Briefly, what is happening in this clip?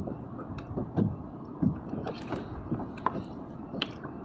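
Irregular clicks, knocks and rattles of fishing tackle being handled in a plastic kayak, some knocks louder than others.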